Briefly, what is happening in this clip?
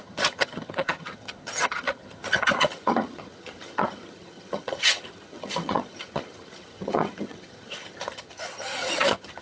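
Cordless drill driving screws into wooden shelf boards in many short bursts, mixed with sharp knocks and clicks of boards being handled.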